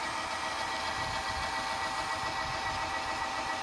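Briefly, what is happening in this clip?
A 12-volt DC gear motor with reduction gearbox turning a threaded rod to lower an automatic chicken coop door, running with a steady whine.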